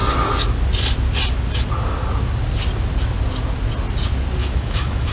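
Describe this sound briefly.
3D-printed injector razor scraping through lathered stubble against the grain in a run of short strokes, a faint scratchy "butter knife on the toast" sound.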